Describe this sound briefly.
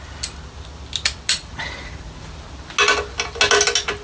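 Socket ratchet clicking as bolts on a motorcycle engine guard are run in and nipped up.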